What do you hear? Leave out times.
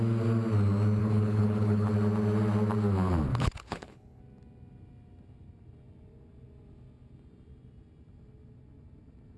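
Model aircraft's motor and propeller heard from on board, a loud steady drone that rises and falls a little in pitch with the throttle.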